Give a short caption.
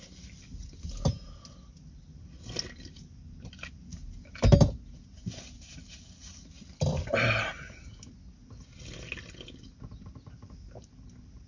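A man sniffling and breathing hard, with a handful of short, sharper breaths or snorts.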